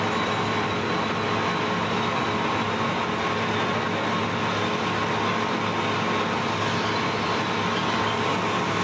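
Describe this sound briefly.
Steady drone of a sand barge's unloading machinery running continuously, an engine-like hum with several steady tones.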